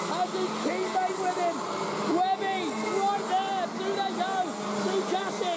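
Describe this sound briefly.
A pack of Rotax Max 125 single-cylinder two-stroke kart engines racing past, several overlapping high-pitched engine notes rising and falling again and again as the karts accelerate and lift off through the corners.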